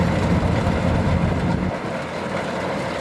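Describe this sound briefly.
Kubota DC-105X combine harvester running steadily while cutting rice, its diesel engine and working machinery making a continuous drone.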